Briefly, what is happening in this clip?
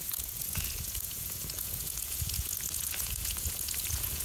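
Sliced onions dropped into hot oil and sizzling in a nonstick frying pan, with cumin seeds crackling. A steady hiss with frequent small pops and crackles throughout.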